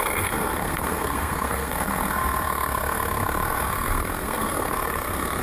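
Creek water moving over the streambed, heard through a submerged camera's waterproof housing: a steady low rumble with a few faint ticks, the sharpest about four seconds in.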